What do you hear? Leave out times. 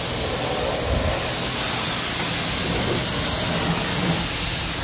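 Self-serve car wash pressure wand spraying water onto a car, a steady hiss of spray.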